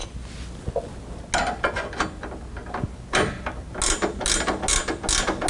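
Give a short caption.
Hand ratchet wrench clicking as a nut is run down on a bracket bolt, snugged but not fully tightened.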